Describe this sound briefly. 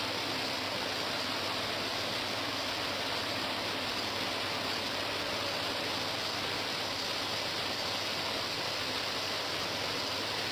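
ECH Will paper sheeter running: a loud, steady machine noise, a dense hiss with a faint low hum held under it and no change throughout.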